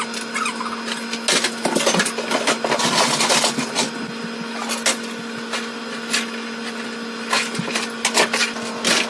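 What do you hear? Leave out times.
Plastic toys clattering and knocking as they are handled and put away, in irregular clicks and thumps over a steady low electrical hum.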